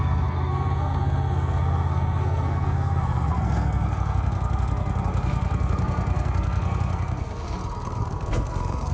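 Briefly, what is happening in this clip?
Wood-Mizer LT35HD sawmill's engine running steadily, with a steady whine above its hum.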